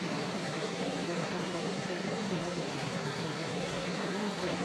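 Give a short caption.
Freight train of grain hopper wagons rolling past at speed, its wheels running on the rails.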